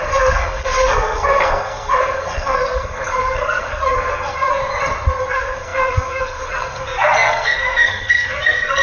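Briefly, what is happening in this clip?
A pack of hunting hounds baying in chorus, many voices overlapping continuously: the cry of hounds running a wild boar.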